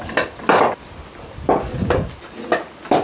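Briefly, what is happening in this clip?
A knife cutting thin wooden strips into skewers against a wooden bench.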